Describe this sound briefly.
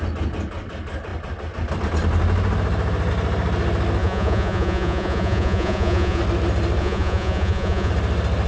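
Bobcat 721 hydrostatic skid steer's diesel engine running.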